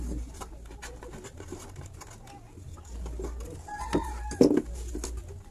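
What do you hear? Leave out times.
Irregular clicks and knocks from a television's circuit board and its wiring being handled and shifted on a bench.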